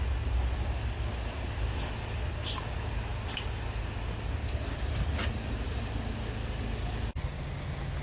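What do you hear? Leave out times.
Drain jetting machine's engine running steadily, driving the high-pressure hose working down a rodding eye.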